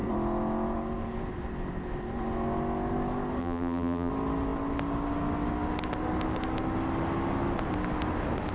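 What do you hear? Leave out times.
Aprilia RSV4 RR's 999 cc V4 engine pulling hard under acceleration.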